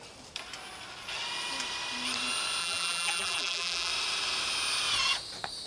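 Power drill running steadily for about four seconds with a high whine that steps up slightly in pitch partway through, then stopping, followed by a few light knocks.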